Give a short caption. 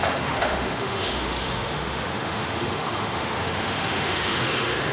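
Slow city traffic with engines idling and creeping along, among them the Bentley Continental Supersports' twin-turbo W12 pulling away at low speed.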